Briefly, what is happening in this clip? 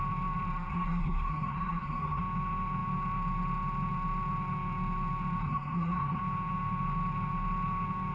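Ford Cortina race car engine idling steadily, heard from inside the stripped cabin, with a constant high whine over the low drone.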